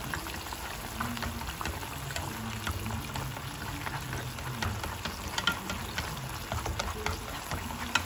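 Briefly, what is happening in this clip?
Tomatoes in annatto oil sizzling and bubbling in a frying pan while chopsticks stir them.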